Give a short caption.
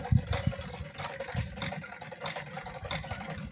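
PZM-2 level-crossing barrier arms lowering, heard faintly, with scattered light clicks over an irregular, gusty low rumble on the microphone.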